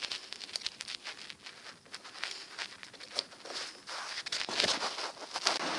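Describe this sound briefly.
Small sharp clicks and rustles of a plastic headlamp bulb socket being handled and twisted.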